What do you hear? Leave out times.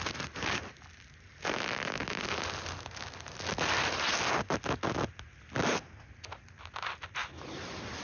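Handling noise: clothing and a hand-held rock rustling and scraping close to the microphone.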